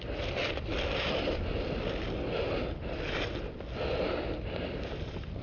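Footsteps crunching on dry pine-needle forest litter with clothing and gear rustling, as the wearer moves quickly; the rustle comes in uneven surges.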